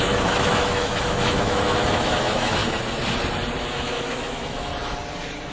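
Air ambulance helicopter flying overhead and away, its rotor and engine noise slowly fading over the last few seconds.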